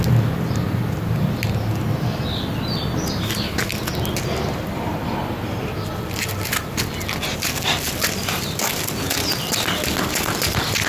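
A Pomeranian's claws clicking on a concrete floor as it walks and trots about. The clicks are sparse in the middle and come in quick, close runs through the second half.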